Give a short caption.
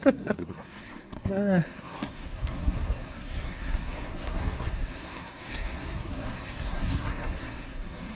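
Wind rumbling on the microphone while someone moves on foot through snowy young birch woods, with uneven knocks and rustles from steps in the snow and twigs brushing past.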